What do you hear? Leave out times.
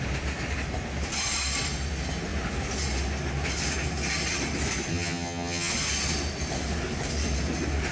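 Train of EMU800 electric multiple-unit cars hauled slowly past by a locomotive, wheels rumbling and clattering over the rails.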